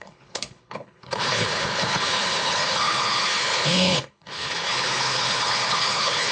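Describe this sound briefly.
Ryobi cordless drill turning a hole saw into a teak butcher-block countertop, running steadily under load.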